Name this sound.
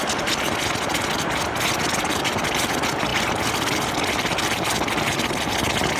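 forge burner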